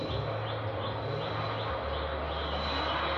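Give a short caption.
Electric bicycle's rear BLDC hub motor running on a single 12 V battery through a step-up inverter, a steady low hum that shifts pitch up and down a few times.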